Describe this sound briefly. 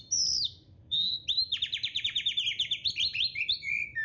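Black-breasted oriental magpie-robin (kacer) singing: long, varied phrases of whistles and harsh squawky notes, broken by short pauses.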